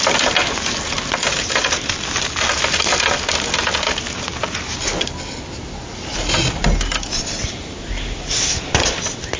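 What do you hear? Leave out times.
Blocks of dry, crunchy chalk crushed and broken apart by hand: a crumbling crunch throughout.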